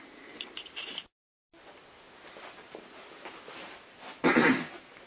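Light handling clicks and rustle from a braided rope, a brief dropout to dead silence, then a single short cough about four and a half seconds in.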